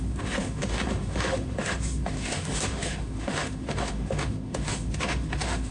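Spatula stirring and scraping thick cake batter in a mixing bowl: a run of irregular soft scrapes and light taps against the bowl.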